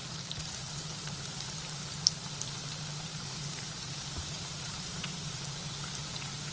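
Marinated, flour-coated chicken strips deep-frying in hot sunflower oil in a pan: a steady sizzle with fine crackling, and one sharper crackle about two seconds in.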